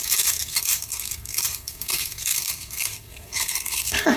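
Thin metal hoop earrings clicking and rattling against one another and scraping on a plastic-sleeved card as they are fiddled back onto it, with light crinkling of the plastic: a run of small, irregular clicks.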